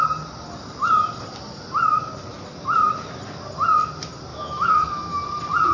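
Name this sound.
bird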